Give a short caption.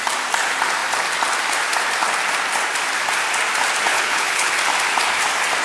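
Concert audience applauding.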